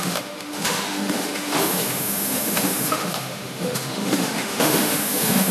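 Label applicator and conveyor of a candy packing line running: a steady mechanical whir and hiss with irregular clicks and knocks as labels are pressed onto plastic candy tubs.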